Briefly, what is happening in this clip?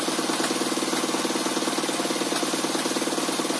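Engine-driven bench circular saw.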